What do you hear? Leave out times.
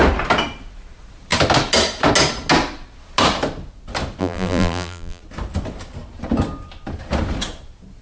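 Someone rummaging in a refrigerator: an irregular run of knocks, bumps and rattles as things inside are shifted about.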